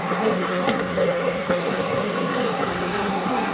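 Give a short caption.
Kobelco hydraulic excavator's diesel engine and hydraulics running steadily while digging.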